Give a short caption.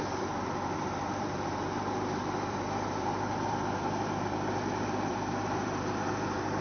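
Tractor-driven wheat thresher running steadily: a steady engine hum under a loud, even rushing noise from the threshing.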